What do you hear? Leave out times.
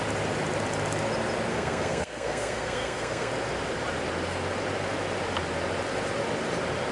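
Diesel engine of a Volvo 8400 low-floor city bus running under way, heard from inside the cabin as a steady low hum over road noise and the air-conditioning blower's rush.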